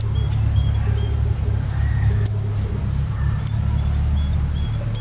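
Bonsai scissors snipping small shoots, about four sharp clicks a second or so apart, over a steady low rumble. Faint high chirps repeat in the background.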